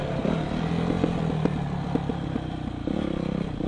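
Yamaha YZ250F four-stroke single-cylinder dirt bike engine running while the bike rides over rough dirt, with scattered knocks and rattles from the bike. The engine gets louder about three seconds in.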